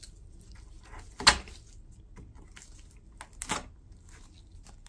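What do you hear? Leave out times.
Quick run of sharp metal knocks and clinks as a screwdriver and pry bar are worked under a metal edge strip on a wicker pram body.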